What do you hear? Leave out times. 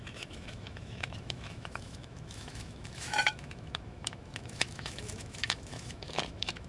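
Scattered faint clicks and crinkles.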